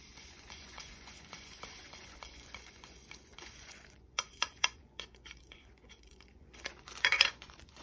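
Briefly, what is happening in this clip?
Small plastic zip bags of diamond-painting drills crinkling as they are handled, with a plastic drill tray and a few light clicks.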